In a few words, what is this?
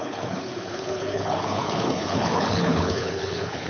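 model train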